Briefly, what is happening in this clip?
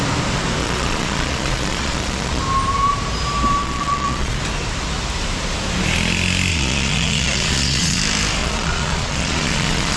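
Steady road traffic on a rain-wet street: cars and motorbikes passing in a continuous low rumble.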